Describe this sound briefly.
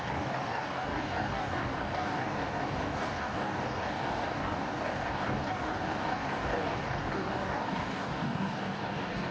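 Two-stroke chainsaw running and cutting through a spruce trunk.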